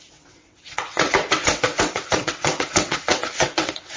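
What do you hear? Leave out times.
A deck of oracle cards shuffled by hand.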